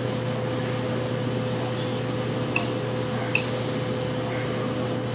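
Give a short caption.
Steady electrical hum with a high-pitched whine above it and a few faint clicks scattered through.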